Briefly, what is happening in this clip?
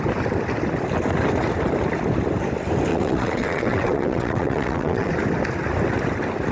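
Strong lake wind buffeting the microphone in gusts, over the wash of choppy waves.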